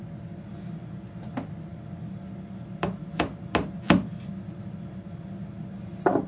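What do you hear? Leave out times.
Cordless drill whirring in two short runs, rising in pitch as it spins up, drilling a small 1/8-inch pilot hole into a chestnut board. Later come several sharp taps and knocks on the wood.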